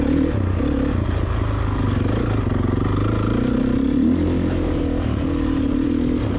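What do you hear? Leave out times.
Dirt bike engine running under way, its pitch rising and falling again and again as the throttle is opened and closed.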